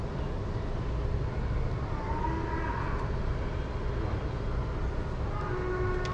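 Steady low rumble of outdoor urban background noise, with a faint tone that slides in pitch about two and a half seconds in and another faint tone around five and a half seconds in.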